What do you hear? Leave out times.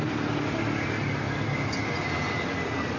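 City street traffic: cars passing on the road.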